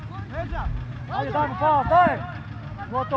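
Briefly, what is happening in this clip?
Youth football match.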